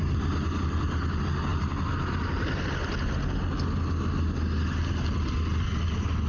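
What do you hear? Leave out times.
Excavator's diesel engine running steadily with a loud, low note.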